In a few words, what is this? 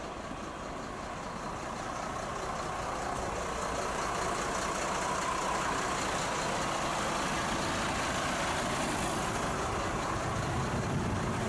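truck engine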